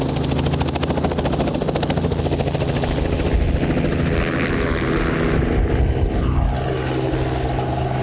Sound effects > Vehicles
Robinson R44 helicopter take off
Robinson R44 ( I think ) take off at Bonamazi wildlife reserve in KZN South Africa, a rhino de-horning mission.